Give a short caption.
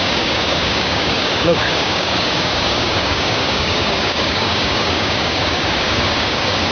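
Steady, even rush of water from a 60-metre-high waterfall.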